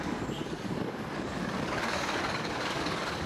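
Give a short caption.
Street traffic and road noise heard from a bicycle riding through city streets: a steady rushing rumble with the hum of motor vehicles.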